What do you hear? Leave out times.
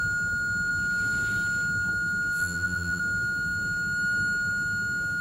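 Loudspeaker sounding a steady high-pitched pure tone into a closed resonance tube, over low room rumble. The tone is being tuned up through about 1410 to 1440 hertz toward the tube's n = 11 resonance at 1437 hertz.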